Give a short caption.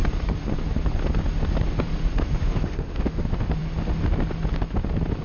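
Four Mercury 600 hp V12 Verado outboards running the boat at speed under a heavy rush of wind buffeting the microphone, with a steady low engine drone underneath.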